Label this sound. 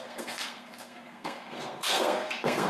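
skateboard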